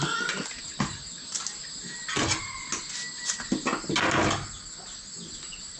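Knife slicing a banana flower by hand over a steel bowl, a series of short crisp cuts and knocks. The loudest comes about four seconds in.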